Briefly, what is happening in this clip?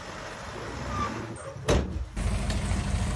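Komatsu D31P bulldozer's diesel engine running under working load, rising and falling in level.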